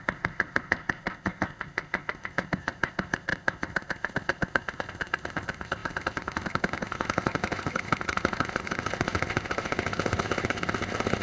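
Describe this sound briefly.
PM Research No. 3 flame licker (vacuum) engine taking off after a flick of the flywheel.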